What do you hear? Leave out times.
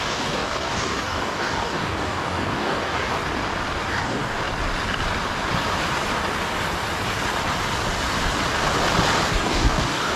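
Wind rushing over a body-worn action camera's microphone during a downhill ski run, mixed with the steady hiss of skis sliding on packed snow and a few small clicks.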